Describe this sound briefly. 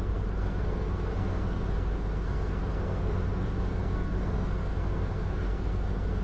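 Hughes 269 light helicopter in low cruise flight: its four-cylinder piston engine and rotors make a loud, steady drone with a strong low hum that does not change.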